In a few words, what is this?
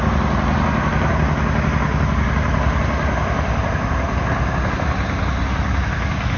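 road traffic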